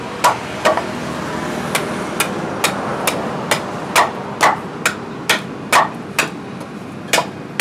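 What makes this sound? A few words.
billhook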